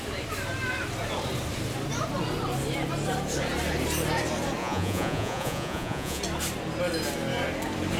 Sartène place du village
Captation : ZOOM H6
26 July 2022, 16:00